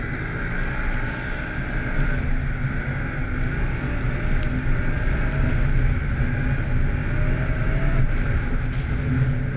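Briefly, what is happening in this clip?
Can-Am ATV engine running steadily at road speed, its pitch rising and easing off now and then with the throttle, with wind rushing over the microphone.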